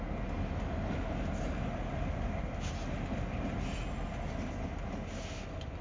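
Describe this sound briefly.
Canadian Pacific diesel freight locomotives and their freight cars passing close by: a steady engine drone over the rumble of wheels on the rails, with brief high-pitched screeches now and then.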